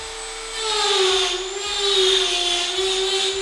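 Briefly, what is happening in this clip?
Handheld rotary tool running steadily with a high whine, its burr grinding into antler.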